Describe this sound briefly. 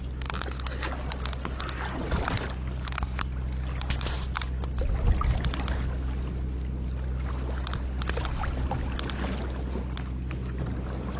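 Sit-on-top kayak being paddled one-handed: the paddle dips and splashes in the water.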